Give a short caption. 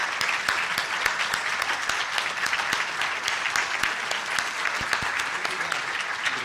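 Sustained applause from a large audience.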